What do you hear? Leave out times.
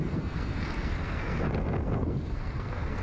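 Wind rushing over the microphone of a GoPro on a mountain bike running down a dirt bike-park trail, mixed with tyre roar and frequent short knocks and rattles as the bike hits bumps.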